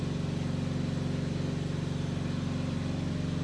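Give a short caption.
An engine running steadily, a low even hum that neither rises nor falls.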